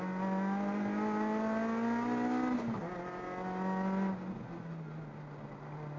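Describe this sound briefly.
Rotrex-supercharged Toyota MR2 AW11's 4A-GZE four-cylinder engine, heard from inside the cabin, pulling at full throttle with its note rising.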